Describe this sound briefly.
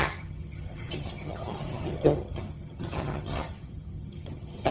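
Closet doors being handled and pushed shut: a handful of knocks and rattles.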